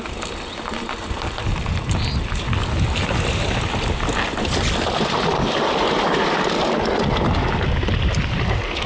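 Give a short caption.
Mountain bike tyres rolling over a rough dirt and gravel trail with many small clicks and wind buffeting the microphone.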